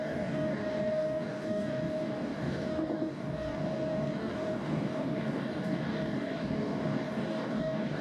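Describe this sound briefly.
Class 455 electric multiple unit running at speed, heard from inside the carriage: a steady rumble of wheels on track with a steady tone held at one pitch over it.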